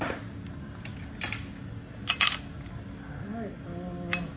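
Light metal clinks and taps from tools and timing-chain parts being handled on a stripped engine block: a handful of short sharp clicks, irregularly spaced.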